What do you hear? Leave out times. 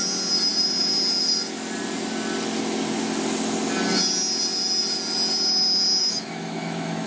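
Milling machine cutting a round metal workpiece.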